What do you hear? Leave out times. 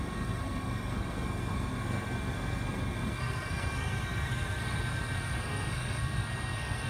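Cabin noise inside a Helibras HM-1 Pantera (AS565 Panther) twin-turbine helicopter in flight: the steady, deep beat of the rotor under a constant turbine whine made of several high, steady tones.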